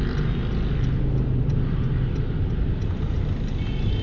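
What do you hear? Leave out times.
Inside the cabin of a moving Mercedes-Benz car: steady low engine and road rumble while driving in traffic.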